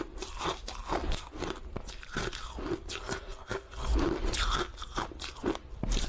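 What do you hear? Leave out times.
Close-miked crunching of refrozen, frost-coated ice being bitten and chewed in the mouth, a rapid, uneven run of crisp crunches throughout.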